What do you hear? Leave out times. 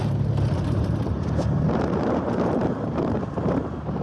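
Can-Am Maverick Sport 1000R side-by-side's V-twin engine running as it drives along a bumpy dirt trail, with wind on the microphone.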